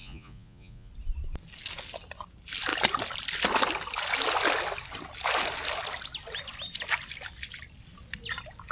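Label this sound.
water splashing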